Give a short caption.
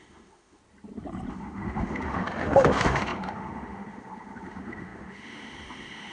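Scuba diver breathing through a regulator underwater.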